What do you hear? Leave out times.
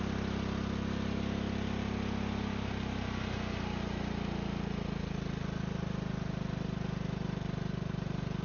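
Cub Cadet lawn tractor's engine running steadily as the tractor drives through deep mud ruts.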